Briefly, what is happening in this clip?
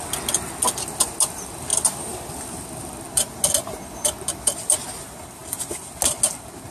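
Hens clucking softly in a coop.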